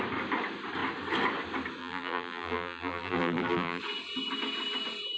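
Broken stone clattering and tumbling into the steel dump body of a Tata tipper truck as an excavator bucket empties a load of rock, a dense run of knocks. About three and a half seconds in, a steady high whine joins as the clatter thins.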